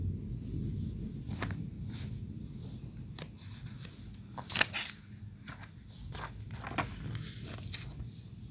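Low rumble of thunder dying away, with scattered sharp clicks and rustles from handling the phone over a paper page, the loudest click about four and a half seconds in.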